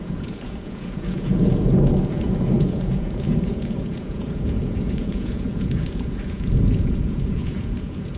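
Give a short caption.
Steady rain with low rolls of thunder.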